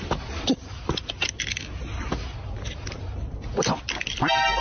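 Scattered light clicks and scrapes over a steady low rumble. A short, steady pitched cry sounds about four and a half seconds in.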